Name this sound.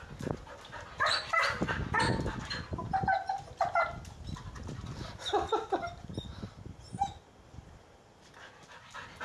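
dog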